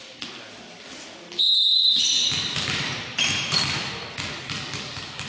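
Basketball bouncing on a gym court amid knocks and short high squeaks, the loudest squeak about one and a half seconds in.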